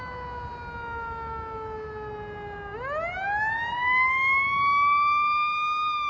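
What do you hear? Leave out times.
Fire engine siren.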